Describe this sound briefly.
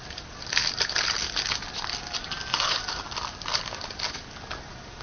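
Foil wrapper of a baseball card pack crinkling and tearing as it is ripped open by hand.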